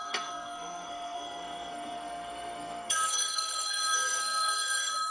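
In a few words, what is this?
telephone bell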